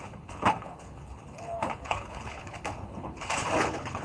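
Wooden slats and framing of a stall being pulled and broken apart by hand during demolition: a sharp crack about two-thirds of a second in, then rattling and scraping of loose boards near the end, with brief voices.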